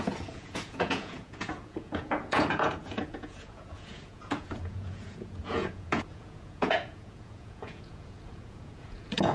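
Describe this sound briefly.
Kitchen handling sounds: scattered knocks and clatters of utensils and dishes.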